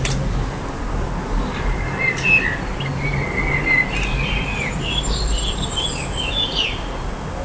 Lanuéjols, France - Rainy day
In this rainy and windy day, I just wait rain stops, but it never stops. A dog is devoured by boredom, and in this small village, nothing happens.
30 April 2016, 15:30